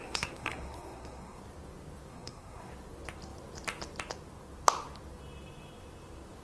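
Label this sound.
lipstick tube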